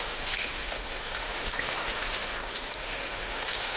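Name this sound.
crow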